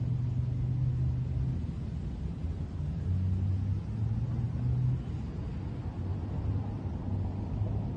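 A steady low rumble, with a faint hum that wavers and comes and goes; nothing sounds higher up.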